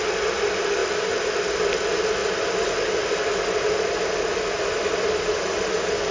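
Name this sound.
hum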